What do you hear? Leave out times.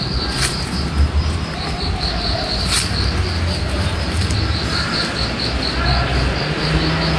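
Insects chirping in the grass: a rapid, high pulsing trill that keeps going steadily, over a low background rumble.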